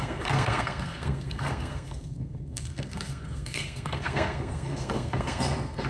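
A few short knocks and soft rustles from objects being handled on a tabletop, over a low steady hum.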